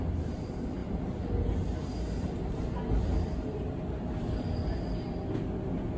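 Seoul Subway Line 2 2000-series electric train running at speed, heard from inside the passenger car: a steady rumble of wheels on rail, with a faint high squeal from the wheels that comes and goes.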